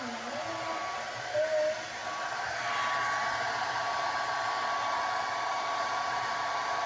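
Conair 1875 hand-held hair dryer running steadily as it blows hair dry: a steady rush of air with a thin, even whine. It gets louder about three seconds in as it is turned onto the hair, with a few short wavering tones over it in the first two seconds.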